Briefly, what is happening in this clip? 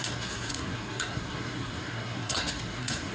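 A metal utensil stirring clams in a wok of boiling water: irregular sharp clinks of shells and metal against the pan, over a steady hiss.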